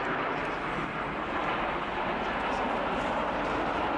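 Steady jet noise from a formation of Alpha Jet trainers flying overhead, with crowd voices mixed in.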